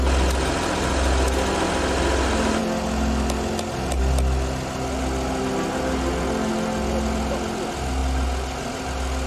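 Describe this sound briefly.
Tractor engine running steadily.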